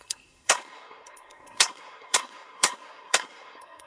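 Bersa Thunder 380 Plus pistol firing five .380 ACP shots: one shot, a pause of about a second, then four in quick succession about half a second apart, each followed by a ringing echo. A lighter, sharp click comes just before the first shot.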